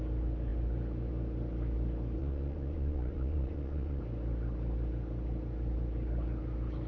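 Glassblowing bench torch burning with a steady low rumble and hum.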